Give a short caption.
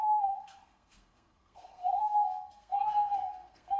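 Diamond dove cooing.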